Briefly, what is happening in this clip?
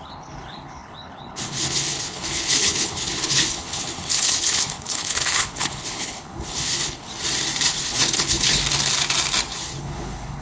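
Cornflakes being crushed by hand in a glass bowl.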